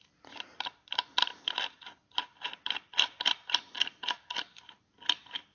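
Limb fixing bolts being unscrewed from the riser of a club takedown recurve bow, giving a run of quick, irregular small clicks and ticks.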